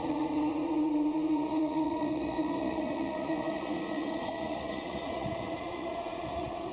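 Great Northern electric multiple unit running past, its traction motors giving a whine that rises slowly in pitch over the rumble of the wheels on the rails.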